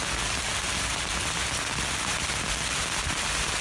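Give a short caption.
Heavy rain falling steadily, with scattered sharper drop hits.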